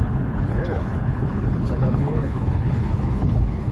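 Steady low rumble of a car's road and engine noise heard from inside the cabin while driving, with faint voices underneath.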